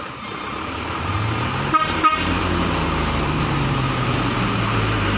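Truck diesel engine pulling up a steep grade, growing louder and then running steadily. Two short horn toots come about two seconds in.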